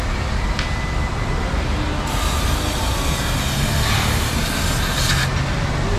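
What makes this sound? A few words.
spray can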